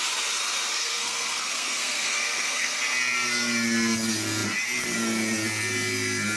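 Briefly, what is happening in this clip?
A few handling knocks.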